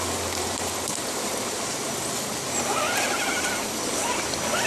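Radio-controlled scale trail truck driving slowly over gravel, its small electric motor and gears whining in a wavering pitch as the throttle is worked. There are a few sharp clicks about a second in, typical of stones under the tyres.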